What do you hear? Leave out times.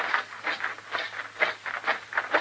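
Radio-drama footsteps effect.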